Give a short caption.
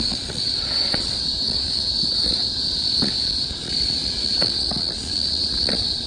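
Steady high-pitched drone of forest insects, with irregular soft footsteps going down steps beneath it.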